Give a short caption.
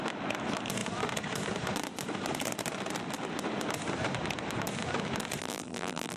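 Fireworks display: a dense, unbroken barrage of bangs and crackling from shells bursting in quick succession.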